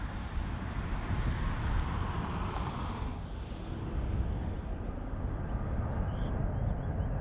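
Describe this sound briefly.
Four Rolls-Royce RB211 turbofans of a Boeing 747-400 running at takeoff thrust as the jet rolls down the runway: loud, steady jet noise with a deep rumble.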